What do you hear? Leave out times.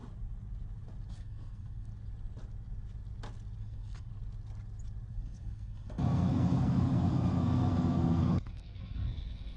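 Fishing boat's engine and hydraulic pot hauler running steadily while a crab pot line is hauled up, a low drone.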